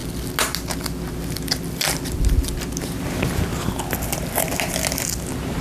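Close-up eating sounds: crisp crunching as a lettuce wrap (ssam) of pork bulgogi, rice and raw green chili is bitten and chewed. Two sharp crunches come about half a second and two seconds in, followed by a run of smaller crackles.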